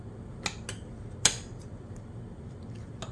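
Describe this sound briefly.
A knife blade clicking and knocking against a stone countertop while a stack of flour tortillas is cut into triangles, a dozen or so sharp, irregular clicks, over a steady low hum.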